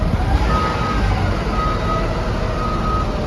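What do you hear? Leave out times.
Volvo L120H wheel loader's diesel engine running under work.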